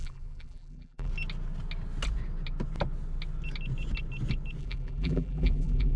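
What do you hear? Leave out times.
Car engine and road rumble heard from inside the cabin while driving, the engine's pitch rising and falling as the car pulls away and picks up speed.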